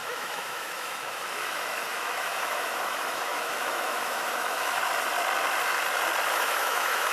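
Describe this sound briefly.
Large electric scale model helicopter (XXXL Hughes 500, 2.65 m rotor) in flight: a steady high motor whine with rotor noise.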